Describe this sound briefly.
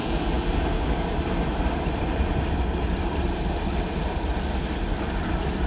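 Freight train cars rolling past with a steady low rumble.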